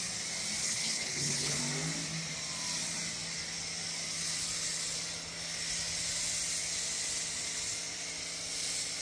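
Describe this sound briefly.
Pressure washer running and spraying through a foam cannon.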